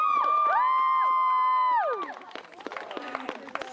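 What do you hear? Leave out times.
Audience cheering.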